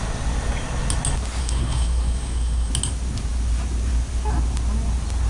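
Computer mouse clicking: three quick double clicks, about a second in, three seconds in and near the end, over a low steady hum.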